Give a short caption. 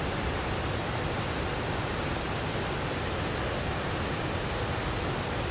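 Steady, loud rushing of a large waterfall in heavy flow. A deep low rumble underneath cuts out and returns abruptly a few times.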